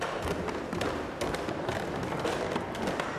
R. Luís de Camões, Rio de Janeiro, Brazil - Centro Municipal de Artes Hélio Oiticica
Festival Multiplicidade - Chegada ao Happening.
Rio de Janeiro, Brasil